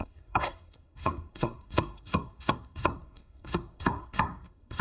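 Knife slicing pickled cucumber (oiji) thinly on a cutting board: quick, even cuts about three a second, with a short pause near the start.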